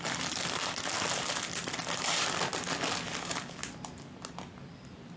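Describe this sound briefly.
Thin plastic bag crinkling as a hand rummages inside it to pull out strands of sai mai, Thai spun-sugar cotton candy.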